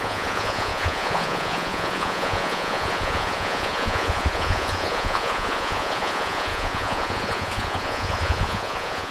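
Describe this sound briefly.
Steady rushing of flowing river water.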